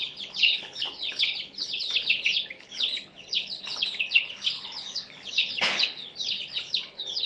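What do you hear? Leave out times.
A brood of domestic chicks peeping constantly, many short high calls overlapping in a dense chorus, with a few brief splashes and knocks of water in the plastic tub.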